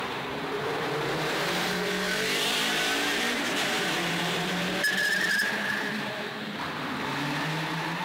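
A car doing a burnout in a tunnel: the engine is held at high revs for several seconds while the spinning tyres squeal and skid, all echoing off the tunnel walls. The sound drops away sharply right at the end.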